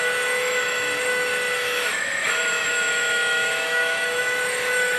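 Electric hydraulic pump of a 1/14 scale RC hydraulic excavator whining steadily while the tilting bucket is worked. The whine breaks off briefly about two seconds in and then picks up again at a slightly different pitch.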